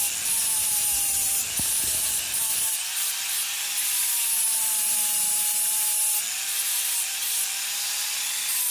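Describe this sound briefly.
Electric angle grinder fitted with a sanding disc, running against a wooden plank as it sands the wood around drilled holes. Its motor whine dips and recovers in pitch as the disc is pressed into the wood.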